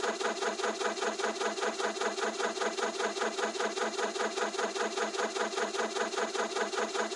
Rough Car Motor
I sound of an old car in need of repair